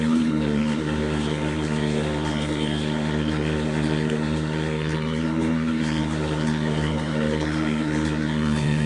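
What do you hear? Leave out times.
Ventrac 4500 articulating compact tractor's engine running steadily as the machine pushes through deep snow and cattails, its note dipping briefly a few times under the load.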